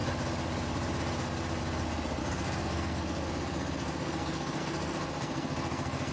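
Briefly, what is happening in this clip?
Small single-cylinder air-cooled diesel engine (Platinum 7.5 hp) running steadily with a rapid, even knock of firing strokes.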